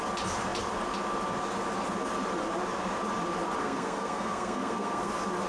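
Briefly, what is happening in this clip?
Cab of a SEPTA Silverliner V electric multiple-unit train underway: a steady running hum with a constant high whine over the rumble of the car.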